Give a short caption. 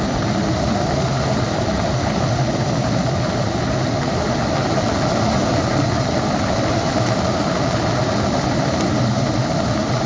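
Helicopter running steadily in flight, heard from inside the cabin: a constant, loud rotor and engine drone.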